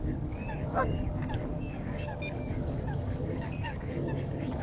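A flock of waterfowl on open water calling, with many short calls overlapping one another and one louder, falling call about a second in.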